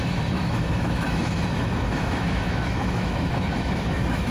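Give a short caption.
Freight train of covered hopper cars rolling past.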